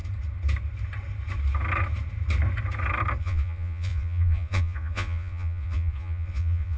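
Low, steady rumble of a sportfishing boat's engine, with scattered sharp knocks and clicks on board and two brief brighter noises about one and a half and two and a half seconds in.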